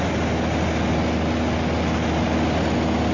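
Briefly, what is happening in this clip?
Light aircraft's engine and propeller running steadily at cruise, heard from inside the cabin: a continuous hum over a broad rush of noise.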